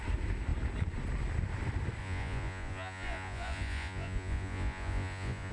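Wind buffeting the microphone on a sailboat under way at sea: a steady, loud low rumble. Faint distant voices come in about two and a half seconds in.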